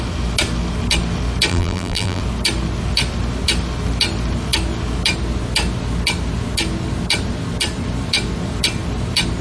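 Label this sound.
clock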